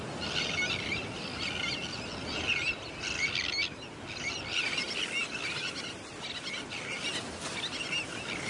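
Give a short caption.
A tern colony: many terns giving high, chattering calls that overlap and come in bursts, over a faint steady hiss.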